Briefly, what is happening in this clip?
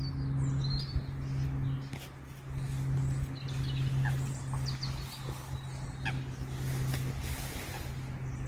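Scattered chirps and calls from a flock of starlings, with a few clicks, over a steady low hum.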